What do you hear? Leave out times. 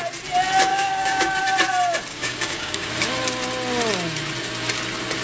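Countertop blender with a glass jar run on high in pulses, chopping strips of a paper shipping envelope: the motor whine climbs and drops with each pulse over a dense clatter of paper pieces hitting the jar.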